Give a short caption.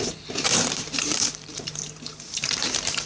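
Doritos chip bag crinkling as a hand rummages in it for chips.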